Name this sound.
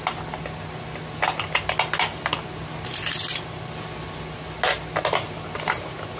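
lamp holder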